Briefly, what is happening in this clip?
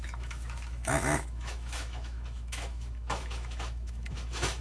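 Hakko FR-301 desoldering gun's built-in vacuum pump buzzing in short bursts as the trigger is pulled to suck molten solder off the power-supply board's joints.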